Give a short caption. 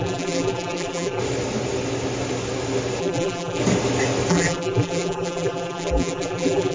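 Steady hum of a running kitchen appliance fan, even throughout.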